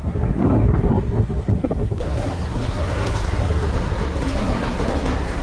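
City bus running: a loud low engine and road rumble. About one and a half seconds in it changes abruptly to the steadier drone heard inside the bus cabin.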